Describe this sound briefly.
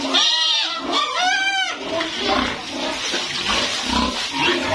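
Pigs squealing and grunting.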